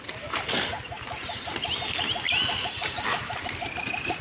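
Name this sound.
birds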